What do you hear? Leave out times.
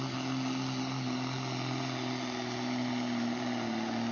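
Pulling tractor's engine running flat out under heavy load while dragging the weight sled: a steady, loud drone that sags slightly a few times.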